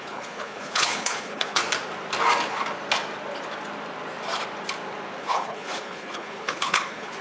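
Irregular sharp clicks, taps and light scrapes of a Lifepak 20 defibrillator's circuit boards and sheet-metal chassis being handled and fitted together by hand, over a steady hiss.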